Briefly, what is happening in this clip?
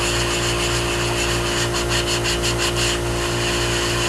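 A wet scrubbing pad rubbed in repeated strokes over soft-fired porcelain greenware, the seam lines of a doll head: a faint scratchy rubbing. A steady low hum runs underneath.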